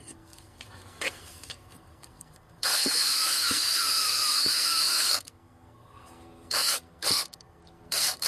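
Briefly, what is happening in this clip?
Drill spinning a step drill bit into a steel square tube to cut a quarter-inch hole from a pilot hole.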